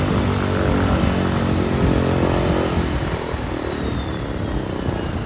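De Havilland Otter floatplane's turboprop engine running with its propeller turning. About halfway through, a high turbine whine slides steadily down in pitch as the propeller's droning tone fades.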